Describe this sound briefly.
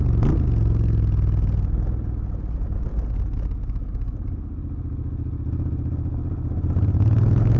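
Honda X-ADV 750 parallel-twin engine under way on a gravel track, its revs rising and falling several times as the throttle opens and closes.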